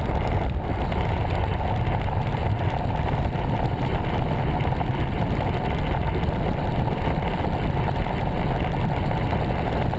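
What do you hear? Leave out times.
Steady rush of wind across the microphone of a camera on a road bike riding along an asphalt road, a loud even noise heaviest in the low range.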